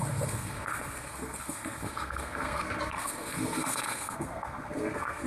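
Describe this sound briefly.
Water at a rolling boil in a metal pot of guava leaves: faint bubbling with scattered small pops and ticks.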